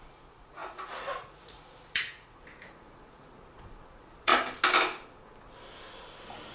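A man's short, breathy sniffs and exhales, the loudest two coming close together about four seconds in, with a sharp click near two seconds in.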